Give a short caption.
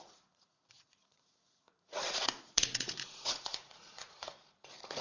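Clear plastic wrap on trading card boxes being torn open and crinkled off by hand, in a long run of short, irregular tearing and crinkling bursts.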